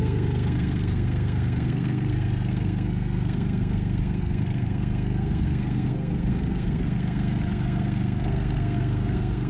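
Outboard motor of a narrow wooden river boat running steadily under way, an even low engine note that holds at one speed.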